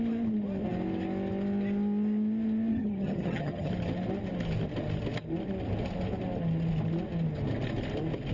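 Opel Astra GSI 16V rally car's engine heard from inside the cabin at high revs, holding a steady note for about three seconds with a slight drop about half a second in. The revs then fall and wander over the gravel, with tyre and gravel noise and a single sharp knock about halfway through.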